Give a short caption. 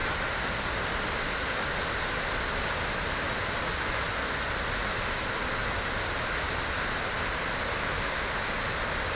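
Floodwater pouring over a dam spillway and churning in the white water below it: a steady, dense rushing.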